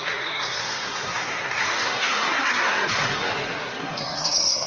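Sneakers squeaking on a hardwood volleyball court in short, high squeals, starting about four seconds in, over a steady hiss of hall noise.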